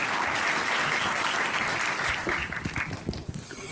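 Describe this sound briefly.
Audience applauding.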